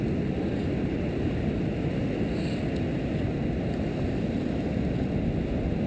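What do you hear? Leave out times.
Steady low rushing noise of wind buffeting the microphone, even throughout with no distinct events.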